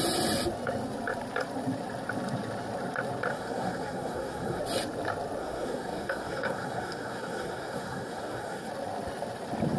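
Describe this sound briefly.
Scuba diver breathing through a regulator underwater.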